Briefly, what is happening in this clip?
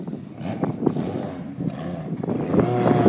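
A race-built Honda Civic's naturally aspirated 2.6-litre K24 stroker four-cylinder with individual throttle bodies, accelerating hard, its engine note rising in pitch and growing louder as the car approaches.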